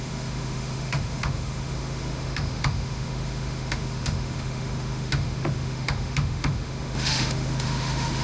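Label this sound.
hammer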